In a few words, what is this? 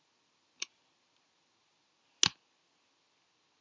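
computer mouse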